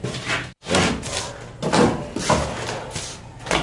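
Wet cement mortar being pushed and scraped into a hole in a concrete block wall, with a few short scrapes and knocks.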